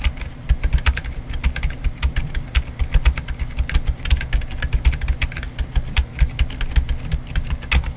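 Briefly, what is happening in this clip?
Continuous typing on an Akko ACR Top40 keyboard with Akko Fairy silent linear switches and Hyperfuse SA-profile double-shot ABS keycaps: a dense, unbroken stream of soft, low-pitched keystrokes.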